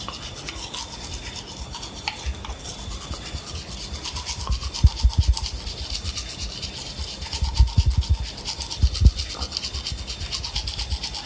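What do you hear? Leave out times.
Manual toothbrush scrubbing teeth with fast back-and-forth bristle strokes, going steadily throughout.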